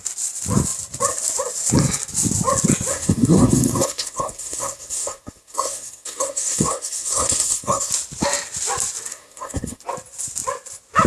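A dog whimpering in short, repeated squeaks, about two or three a second.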